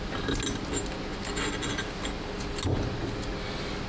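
Light metallic clicks and clinks of a core shot bait mold and its inner rods being handled as it is opened, with one sharper knock about three seconds in.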